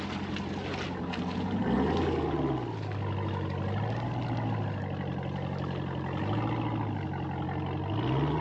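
Ram 1500 TRX pickup's supercharged V8 engine revving up and easing off four times as the truck crawls through deep mud ruts.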